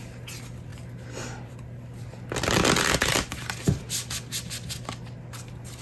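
A deck of oracle cards being shuffled by hand: a quick, loud burst of shuffling about halfway through, lasting about a second, then a single tap and a few soft card ticks.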